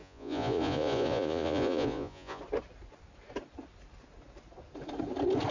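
Brother computerized sewing machine stitching through layered suede leather in two runs: a fast, even burst of stitching for nearly two seconds, then a pause with a few light clicks, then the machine starting up again near the end.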